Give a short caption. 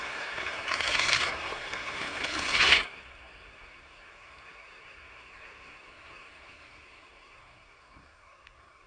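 Small stream waterfall splashing and trickling close to the camera.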